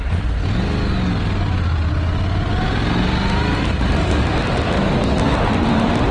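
Honda NC750 motorcycle's parallel-twin engine running under way, its note rising twice as it accelerates, over a steady rush of wind and road noise.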